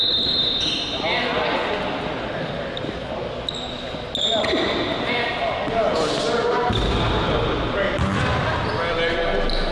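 Basketball bouncing on a hardwood gym floor during a one-on-one game, with a few separate knocks and thuds and faint voices in the background.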